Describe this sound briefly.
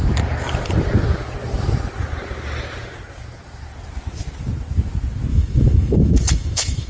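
Gusting wind buffeting the microphone, with a few sharp clicks from a semi-automatic pistol being handled.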